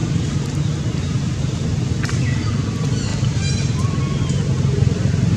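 A steady low hum and rumble, with a few faint, short, high chirps and squeaks over it, including a brief buzzy call a little before the middle.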